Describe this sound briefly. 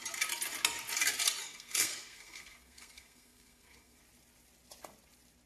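A metal spoon stirring ice cubes in water in a stainless steel pot, clinking and rattling.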